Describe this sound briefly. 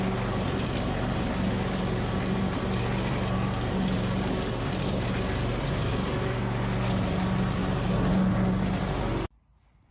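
A line trimmer running at steady high speed while cutting a clump of tall grass.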